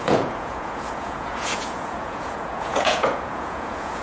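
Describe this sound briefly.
Hard plastic trim clicking and knocking as a car's front-end air-guide cover is handled and pushed into place beside the radiator. There are about eight separate short knocks spread out.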